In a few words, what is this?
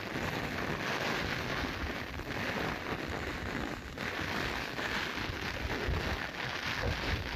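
rain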